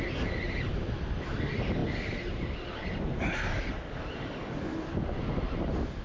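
Strong wind rumbling on an action-camera microphone over surf washing against the rocks, while a spinning reel is cranked to bring in a hooked fish.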